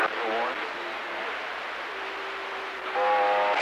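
CB radio loudspeaker on receive between transmissions: steady static hiss on the channel, with a faint voice at the start. A steady tone sounds for about a second in the middle, and another station's voice breaks in with a buzzy held sound near the end.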